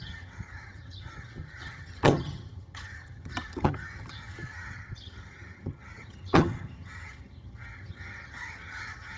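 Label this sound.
car door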